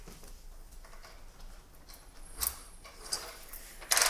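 Mechanical clicking and clatter from a 1997 Suzuki DR350's single-cylinder four-stroke engine as it is turned over without starting. The click is probably the camshaft's decompression mechanism and not a fault; the loudest clatter comes about four seconds in.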